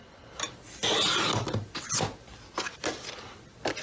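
A Fiskars paper trimmer slicing through cardstock, a short scraping slide about a second in. Several light clicks and paper rustles follow as the cut cardstock is handled.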